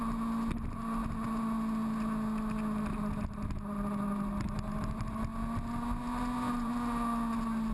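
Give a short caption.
Yamaha FZX250 Zeal's 250 cc inline-four engine running under way, picked up at the front fender along with wind and road noise.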